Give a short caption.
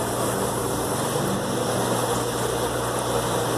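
Steady mechanical hum with a rushing hiss from running aquarium equipment in a fish room.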